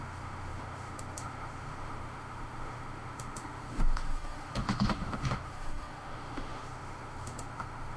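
Typing on a computer keyboard: a short run of keystrokes about four to six seconds in, with a few scattered key or mouse clicks around it.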